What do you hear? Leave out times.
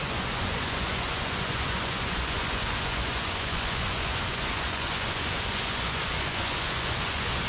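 Steady rush and splash of a curtain waterfall, many thin streams of water spilling over a rock ledge into a pool.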